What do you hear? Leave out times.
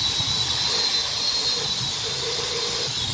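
Angle grinder fitted with a sanding disc running steadily against a wooden board: a high motor whine over the hiss of the disc sanding the wood.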